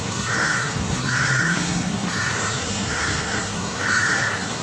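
A crow cawing five times in an even series, each caw about half a second long and coming roughly once a second.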